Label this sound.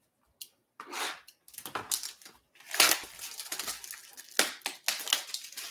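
shrink wrap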